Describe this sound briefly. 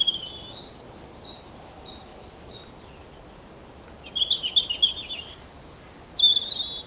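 European robin singing: two high-pitched phrases of quick notes.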